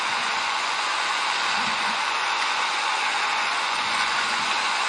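Rushing whitewater of a large river rapid: a steady, even rush of water with no breaks.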